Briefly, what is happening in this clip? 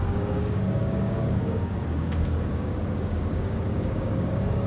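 Inside the cabin of a 2008 New Flyer C40LFR transit bus: its Cummins Westport ISL-G natural-gas engine and Allison B400R6 automatic transmission running.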